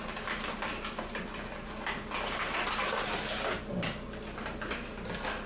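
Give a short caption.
A cardboard cake-mix box being opened and its inner bag of mix pulled out and handled.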